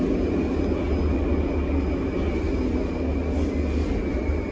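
Moscow metro train running: a steady rumble with a faint, steady high-pitched whine.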